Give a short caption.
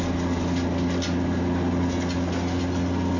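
Jenz HEM 561 Z wood chipper running with a steady engine drone at an even pitch, with a few light clicks.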